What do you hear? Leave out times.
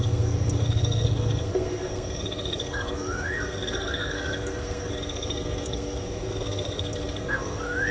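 Night chorus of insects and other animals in the bush.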